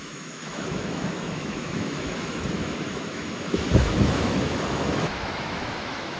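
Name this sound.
wind and water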